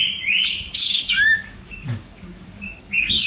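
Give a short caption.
Caged iora of the black-headed strain singing: three bursts of quick, high chattering and whistled notes separated by short pauses.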